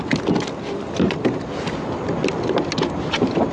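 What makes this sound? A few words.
fishing reel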